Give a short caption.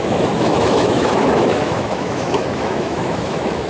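Rough sea in a windstorm: waves surging and breaking, with wind buffeting the microphone.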